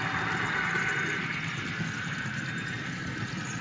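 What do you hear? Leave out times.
N gauge model diesel locomotive hauling a container train past, giving a steady running noise.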